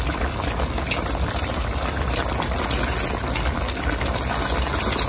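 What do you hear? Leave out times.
A thick broth of duck offal, fermented tofu and water spinach bubbling steadily at a boil in a wide aluminium pan, with a constant low rumble beneath it.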